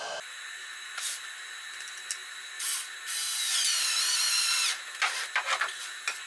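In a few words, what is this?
drill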